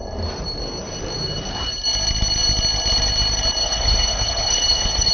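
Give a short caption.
Bell noisemaker ringing continuously at the bottom of a metal tube.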